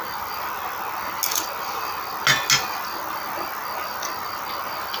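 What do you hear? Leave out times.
Scattered sharp clinks of metal spoons against stainless-steel bowls, about eight in all.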